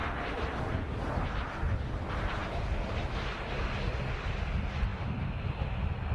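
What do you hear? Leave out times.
Let 410 twin-turboprop airliner landing close by, its engines and propellers running loud as it crosses the threshold, touches down and rolls out.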